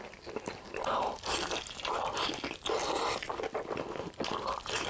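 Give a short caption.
Close-miked eating of crispy fried chicken drumsticks coated in sticky sweet-spicy sauce: repeated crunchy bites and wet, sticky chewing, with many short crackles.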